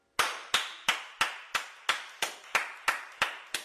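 One person clapping hands in a steady rhythm, about three sharp claps a second, starting a moment in.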